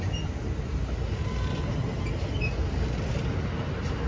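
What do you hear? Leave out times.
Amtrak passenger cars rolling past close by: a steady rumble of steel wheels on rail, with scattered faint clicks.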